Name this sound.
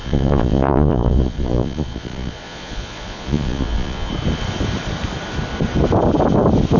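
wind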